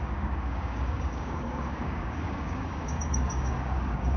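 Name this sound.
traffic noise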